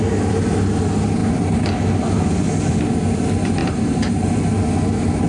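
A 2002 Carrier Infinity 75,000 BTU single-stage gas furnace firing, its three burners lit with the inducer fan running: a steady, jet-like rush, before the blower has come on. A few faint ticks sound over it.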